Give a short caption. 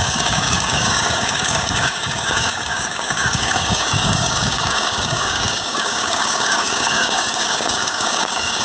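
Monsoon rain falling steadily on trees, foliage and tiled roofs, a continuous hiss of raindrops, broken by a few very short dropouts.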